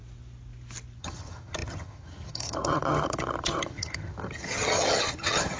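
Sliding paper trimmer's cutting head drawn along its rail, slicing through chipboard: two scraping passes, the first about three seconds in and the second near the end, with a sharp click between them.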